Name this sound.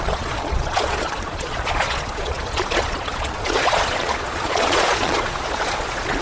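lake water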